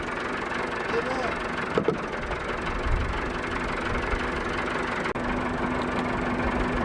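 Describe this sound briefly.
Massey Ferguson tractor's diesel engine running steadily, with a low hum that fades in and out.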